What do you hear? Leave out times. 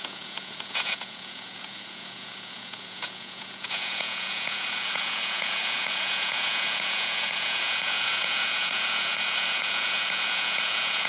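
Radio receiver tuned across the VHF airband giving open static hiss with no signal.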